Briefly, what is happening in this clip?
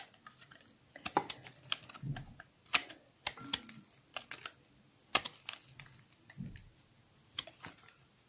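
Knife shaving thin slices off a bar of soap remnants pressed together, each cut giving crisp crackling clicks at irregular intervals.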